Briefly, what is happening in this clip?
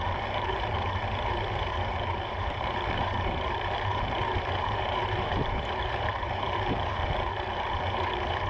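Wind and rolling noise of a Brompton folding bicycle riding fast on wet tarmac, heard through a camera mounted on the bike, with a steady hum.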